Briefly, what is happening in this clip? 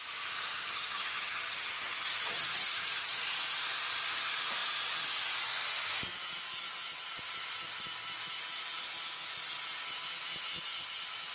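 Handheld angle grinder running continuously, its disc grinding the chrome plating off a grille trim strip so that body filler will stick. The steady motor whine and grinding noise ease briefly a few times.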